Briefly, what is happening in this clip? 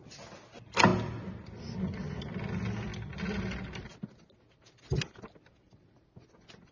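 Metal clunks and clicks of lathe tooling being handled as a quick-change tool post and tool holder are brought up to the chuck.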